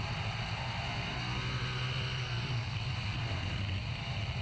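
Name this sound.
race car engine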